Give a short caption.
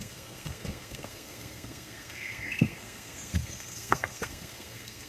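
Footsteps on a wet wooden boardwalk, faint, uneven knocks and thumps as the walker moves along.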